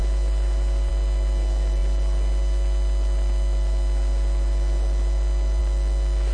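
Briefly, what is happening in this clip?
Steady, unchanging electrical mains hum, low and strong, with fainter steady tones above it.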